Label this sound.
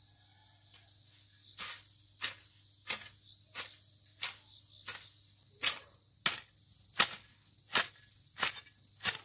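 hoe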